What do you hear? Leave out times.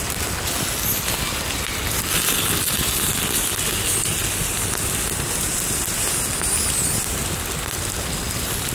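A wood and charcoal fire crackling under a fish grilling on a bamboo rack: scattered sharp pops over a faint sizzling hiss.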